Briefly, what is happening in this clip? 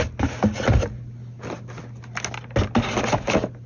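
Small boxed products being set down into a cardboard shipping box one after another: irregular knocks and scrapes of cardboard on cardboard, with short rustles of packaging in between.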